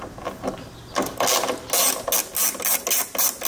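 Small hand ratchet clicking in a fast, even run of strokes, about four a second, as it backs out a T15 Torx screw; a few lighter ticks come before the clicking starts about a second in.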